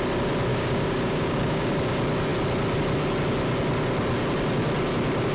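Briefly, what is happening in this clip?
Steady drone of a Lockheed AC-130's four turboprop engines heard inside the fuselage: an even rushing noise with a constant hum.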